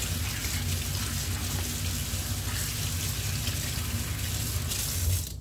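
Kitchen sink faucet running in a steady stream while hands are washed under it. A short knock sounds near the end, and the water stops abruptly just after.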